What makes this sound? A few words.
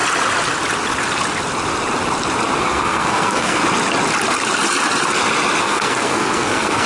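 water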